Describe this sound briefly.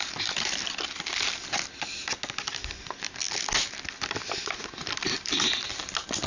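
Plastic packaging crinkling and crackling as it is handled, with irregular sharp clicks and taps.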